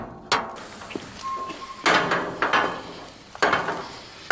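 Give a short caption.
Steel shipping container doors being unlatched and swung open: a run of irregular metal clanks and knocks from the locking bars and handles.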